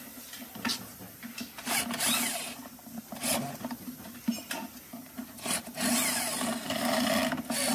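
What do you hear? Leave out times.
Cordless drill-driver running in repeated short bursts, driving screws into the bottom of a plastic spin-dryer tub, with clicks and knocks between the bursts.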